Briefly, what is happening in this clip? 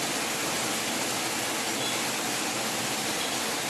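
Electric arc welding on a steel gate frame: the arc gives a loud, steady, dense hiss with no break.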